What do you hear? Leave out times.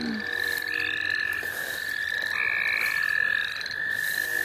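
A spring chorus of calling frogs: long, high, steady trills that stop and start.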